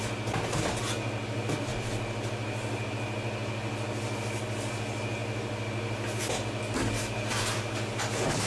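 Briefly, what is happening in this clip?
A steady low electrical hum with scattered knocks and clunks of things being handled and set down.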